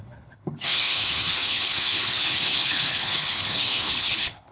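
Aerosol spray can sprayed in one continuous hiss of about three and a half seconds, starting a little under a second in and stopping abruptly.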